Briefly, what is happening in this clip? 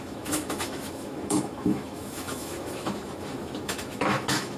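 Screwdriver turning out small screws from the steel back panel of an LCD monitor.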